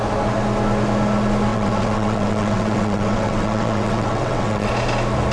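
A steady low hum of a few held tones, with a couple of faint clicks near the end.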